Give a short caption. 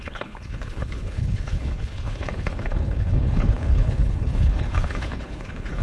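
Mountain bike riding fast down a dirt trail: a continuous low rumble of wind buffeting the action camera's microphone, with tyres rolling over the ground and the clicks and rattles of the bike over bumps.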